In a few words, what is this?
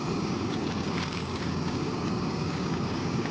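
camping stove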